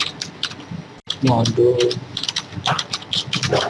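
Typing on a computer keyboard: an irregular, fast run of key clicks.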